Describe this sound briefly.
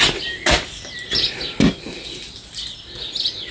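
Small birds chirping and singing in a garden, many short calls overlapping, with scattered sharp clicks and a couple of low rumbles.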